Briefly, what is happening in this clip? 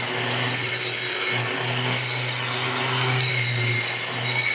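Tool work: rasping, sawing-like strokes over a steady low hum.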